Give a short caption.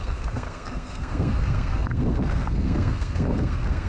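Wind rushing over the microphone as a full-suspension mountain bike rolls down a rocky dirt trail, with tyre rumble and frequent knocks and rattles from the bike over stones and roots.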